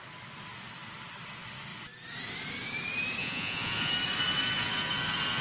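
A-10 Thunderbolt II's twin TF34 turbofan engines running with a high whine over a rushing hiss. After a brief dip about one and a half seconds in, the whine rises in pitch and grows louder as the engines spool up, then holds steady.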